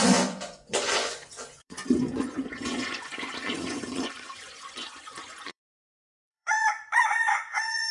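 A toilet flushing, a rushing of water that surges and then dies away over about six seconds. After a short silence a rooster crows, the last note held longest.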